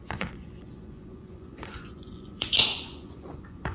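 Folding pocket knives being handled and set down on a table: a few faint handling ticks, then two sharp clicks close together about two and a half seconds in.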